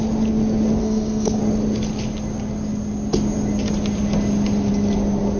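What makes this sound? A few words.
knocks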